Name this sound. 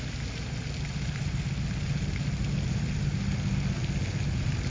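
motor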